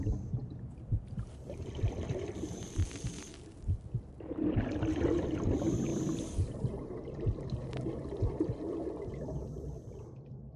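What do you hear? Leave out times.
Scuba diver breathing through a regulator underwater.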